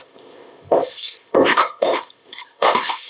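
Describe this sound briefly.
Metal kitchenware clinking and scraping: a small metal bowl knocking and scraping against a metal cooking pot as onions are tipped out of it onto mashed potatoes.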